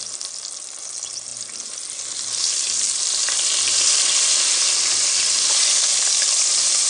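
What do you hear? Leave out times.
Breaded broccoli florets deep-frying in hot oil in a pot.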